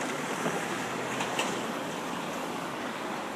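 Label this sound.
vehicle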